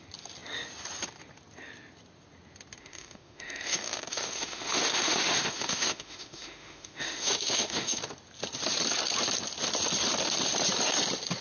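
Stiff bromeliad leaves rustling and crackling as a person pushes through them on foot. It starts about three and a half seconds in and comes in two long stretches with a short pause between them.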